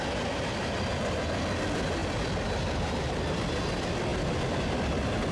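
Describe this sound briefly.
Freight train cars, tank cars and covered hoppers, rolling past close by: a steady, continuous rumble and rattle of steel wheels on rail.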